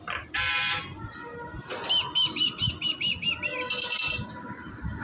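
Black-capped lory calling: a loud harsh squawk about half a second in and another about three and a half seconds in, with a quick run of about ten short chirps between them and a shorter call near the end.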